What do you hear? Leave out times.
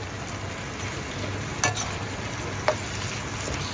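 Sliced bell peppers sizzling in a hot wok with sauce, stirred with a slotted spatula that knocks against the pan in about five sharp clicks.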